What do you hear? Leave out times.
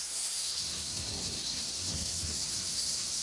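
Heavy rain pouring down in a severe thunderstorm.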